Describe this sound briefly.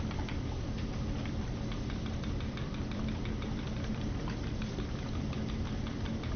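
Eggs being beaten by hand in a stainless steel bowl.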